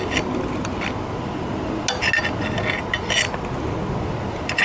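A steel valve seat wrench clinking and grating against the brass seat and cast body of an old American Standard tub valve as it is turned to work the seat loose. The sound comes as short metallic clicks in clusters, loudest about two seconds in, again around three and a half seconds, and near the end.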